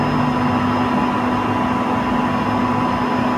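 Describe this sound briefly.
Zeiss Contura coordinate measuring machine running with a steady electrical hum.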